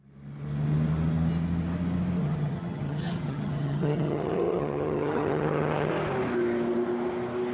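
Sports car engine running hard, with a low note for the first half that changes to a higher, slightly rising note about halfway through. It fades in at the start and fades out at the end.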